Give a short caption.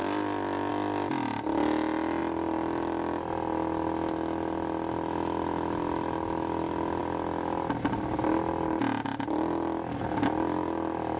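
Honda TRX200SX ATV's single-cylinder four-stroke engine driving the converted golf cart, its pitch dropping and climbing again several times as the throttle is eased and opened.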